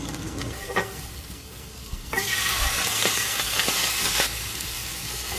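Halloumi slices searing on a flat-top griddle, sizzling. The sizzle jumps louder a little over two seconds in and eases back near the end, with a couple of light clicks in the first second.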